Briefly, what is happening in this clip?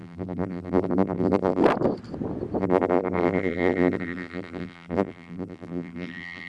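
A horse whinnying.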